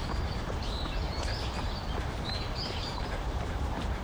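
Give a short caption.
Small birds chirping.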